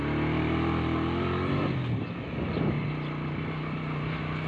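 Small motorcycle engine running steadily while riding, its note changing about two seconds in as it settles to a lower, steady drone.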